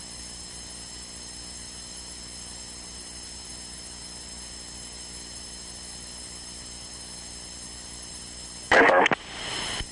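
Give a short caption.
Steady electrical hum on the aircraft's radio and intercom audio feed, heard between transmissions.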